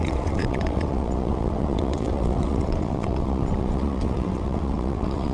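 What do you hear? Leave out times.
A steady low rumble, with faint light ticking from a spinning reel being wound in as a small fish is retrieved.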